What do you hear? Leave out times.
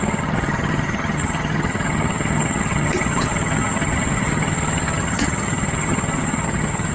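A small engine running steadily with a low, rapid drone, under a high steady trill of night insects.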